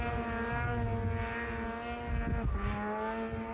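Snowmobile engine running at steady high revs. Its pitch dips briefly about two seconds in and then climbs back.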